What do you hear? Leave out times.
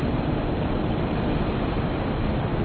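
Old Jeep Cherokee driving off-road, heard from its front bumper: the engine running under a loud, steady rushing and rumbling noise.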